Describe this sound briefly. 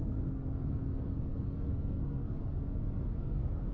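Inside the cabin of a 2005 Audi A6 2.4 accelerating at speed: the 2.4-litre V6 pulls with a faint engine tone that rises slowly, over a steady low rumble of tyres and road.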